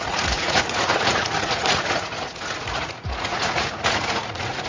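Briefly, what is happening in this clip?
Plastic bag crinkling and rustling as raw chicken wings in lime and lemon juice are shaken and worked around inside it. A few dull thumps come through the crinkling.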